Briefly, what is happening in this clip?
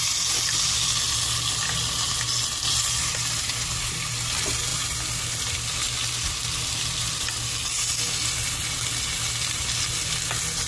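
A thick 40-ounce bone-in ribeye steak sizzling steadily on a ridged grill pan over a gas burner.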